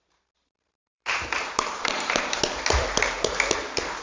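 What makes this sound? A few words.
applause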